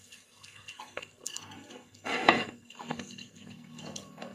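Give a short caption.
Fork clinking and scraping on a ceramic plate of food.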